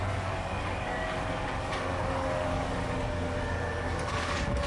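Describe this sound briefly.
Running sound inside a JR East 205 series 5000 subseries motor car. The Toyo IGBT-VVVF inverter and traction motors whine in several tones that fall slowly in pitch as the train slows, over a steady wheel-and-rail rumble.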